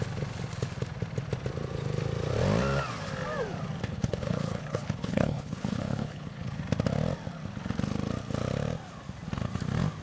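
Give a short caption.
Trials motorcycle engine running at low revs, with throttle blips that rise and fall in pitch as the bike picks its way over rocks.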